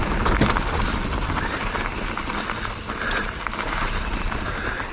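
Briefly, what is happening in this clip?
Bird Aeris 145 full-suspension mountain bike descending a trail: tyres rolling over the dirt and stone surface and the bike rattling, under heavy wind noise on the action camera's microphone.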